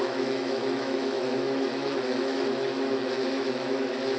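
Pivotal eVTOL aircraft's electric propellers droning steadily overhead in flight, a hum of several close, steady tones.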